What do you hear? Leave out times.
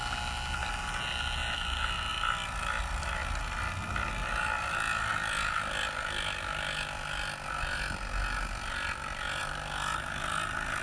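Garden-railway locomotive running along its track: a steady mechanical whine from its drive, with rumble and light clicking from the wheels on the rails.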